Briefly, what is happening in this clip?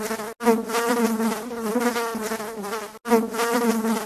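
A buzzing drone with a wavering pitch, like a flying insect's, played as a loop.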